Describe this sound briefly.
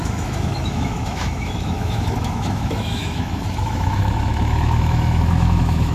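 Diesel engines of a farm tractor and a JCB backhoe loader running, with the engine pitch stepping up and down as they are worked; the tractor is hauling a trolley loaded with sand.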